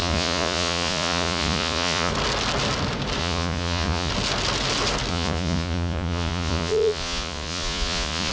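Heavy rain on a moving car's roof and windshield, heard from inside the cabin as a steady noise. A short steady beep sounds about six and a half seconds in and a longer one near the end.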